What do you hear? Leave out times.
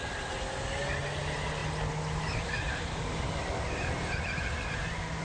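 Go-kart running flat out around the track, heard from the driver's seat: a steady drive drone with high whining tones that rise and fall as the kart speeds up and slows, and tyres squealing through the corners.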